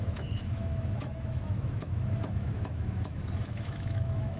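Cleaver chopping through a roast duck on a wooden chopping block, about two sharp chops a second, over a steady low background rumble.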